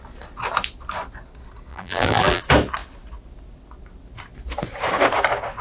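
Hands handling a plastic alarm panel and its wall plate while plugging the backup battery connector into the panel. There are small clicks, two louder plastic knocks a little past two seconds in, and rustling near the end.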